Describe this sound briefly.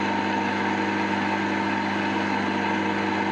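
Small lathe running at a steady speed, spinning a wooden tool handle.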